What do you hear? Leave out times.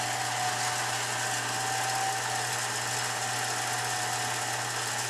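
Billiard cue lathe running at steady speed, spinning a pool cue shaft.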